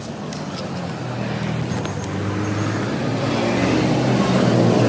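Street traffic noise with a motor vehicle's engine humming close by, growing louder through the second half and loudest at the end.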